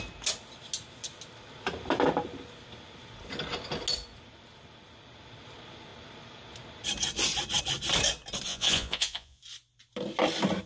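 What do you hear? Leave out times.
Hand hacksaw cutting a workpiece clamped in a bench vise, in bouts of back-and-forth strokes, with clinks and knocks of tubing being handled in between.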